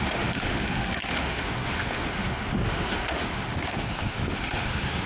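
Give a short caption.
EventDeck Ultra plastic turf-protection panels being set down on asphalt and fitted together: irregular sharp plastic clacks and knocks.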